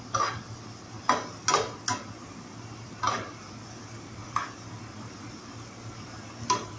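A spatula scraping and knocking against a small frying pan while stirring beef that is being cooked down dry in its sauce. There are about eight separate strokes, a few with a short ring, over a steady low hum.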